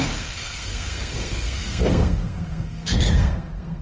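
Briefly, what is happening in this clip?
Tobu 10030-series train's pneumatic doors closing at a station stop.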